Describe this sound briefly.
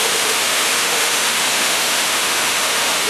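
Mountain stream cascading over rocks. A quieter rush of water with low thumps comes first.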